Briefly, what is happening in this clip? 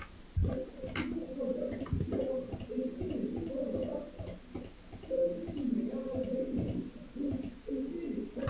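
Computer mouse clicks and keyboard key presses, with runs of light, even ticking from a mouse scroll wheel, over faint room noise.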